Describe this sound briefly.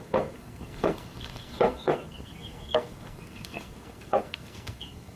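A young chicken pecking at the head of a small round toy drum with its beak: irregular sharp taps, some single and some in quick runs of two to four, with short high cheeps now and then.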